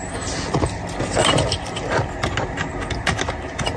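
Light plastic clicks and rattles of a remote-start wiring harness and its connectors being handled, with a couple of sharper clicks.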